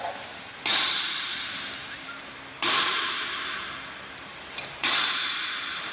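Three sharp metallic clangs, evenly spaced about two seconds apart, each ringing out and slowly fading.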